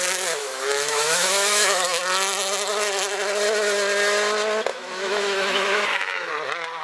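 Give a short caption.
World Rally Car 1.6-litre turbocharged four-cylinder engines at full throttle as several cars pass one after another. The revs climb and drop again and again through rapid gear changes and lifts, with a hiss of tyres on loose gravel.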